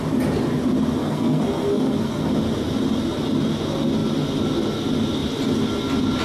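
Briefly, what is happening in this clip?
An ASEA traction elevator, modernised by Otis, travelling upward, heard from inside the car.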